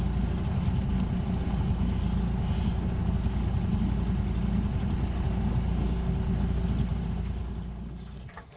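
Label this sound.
outboard motor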